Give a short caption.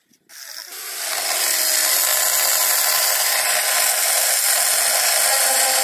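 Handheld electric drill running steadily under load, drilling a hole for fixing the balcony railing.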